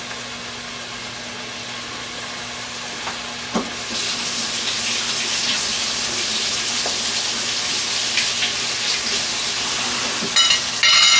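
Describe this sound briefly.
Chopped onion, celery and carrots sizzling in oil in a cast iron Dutch oven, with a few light spoon taps.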